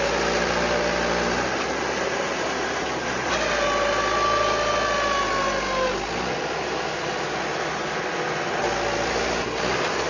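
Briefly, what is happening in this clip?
Mahindra 475 DI tractor's diesel engine working hard as the tractor is stuck in mud.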